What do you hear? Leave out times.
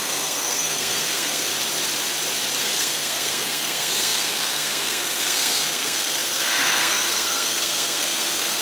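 Steady hiss of foam production line machinery running, with a thin high steady whine and a few faint brief swells.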